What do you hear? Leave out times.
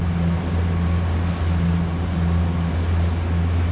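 Yamaha 80 hp four-stroke outboard running steadily with the boat under way, a low steady drone beneath the hiss of wind and water.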